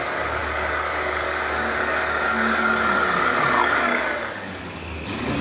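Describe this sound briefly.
Electric jigsaw running and cutting through a wooden board.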